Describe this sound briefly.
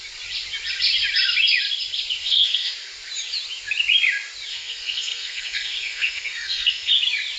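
Several wild songbirds chirping and singing at once in a dense, overlapping chorus.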